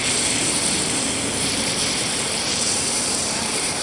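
Sodium metal reacting with the water in a jar of cola, giving off hydrogen: a steady hiss that starts suddenly and keeps on fizzing.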